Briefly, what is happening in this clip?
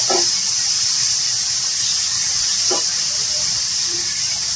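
Chopped spinach sizzling in oil in a hot non-stick kadai while a spatula stirs it.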